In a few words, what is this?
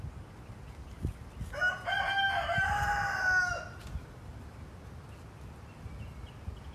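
rooster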